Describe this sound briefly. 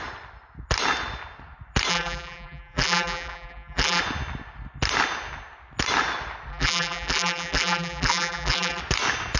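GSG-16 .22 LR semi-automatic rifle firing about twenty shots, each crack trailing off in echo.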